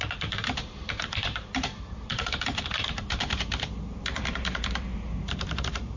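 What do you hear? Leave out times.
Typing on a Logitech MX Mechanical Mini for Mac keyboard with tactile mechanical switches.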